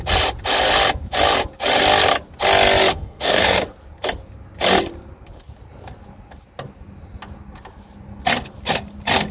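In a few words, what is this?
cordless ratchet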